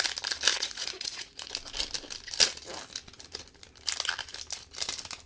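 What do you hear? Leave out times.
Plastic wrapper of a hockey card pack being torn open and crinkled in the hands.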